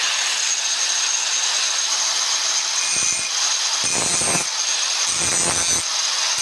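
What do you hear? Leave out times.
Electric angle grinder with an abrasive disc running at full speed, a steady high-pitched whine over loud grinding noise.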